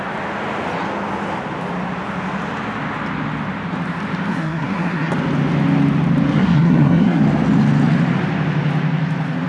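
A motor vehicle's engine running close by, a steady low hum over road noise, growing louder about five seconds in and easing slightly near the end.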